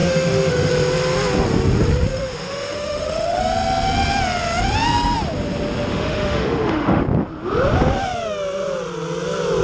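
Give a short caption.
Win5 FPV quadcopter's motors and propellers whining as heard from the onboard camera, the pitch rising and falling with the throttle.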